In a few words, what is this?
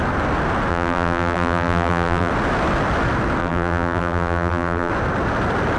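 wind noise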